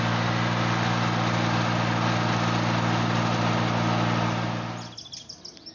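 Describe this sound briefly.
A small ride-on tractor mowing long grass.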